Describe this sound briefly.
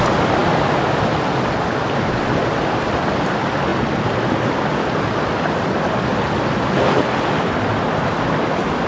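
Shallow rocky river rushing steadily over stones and small rapids.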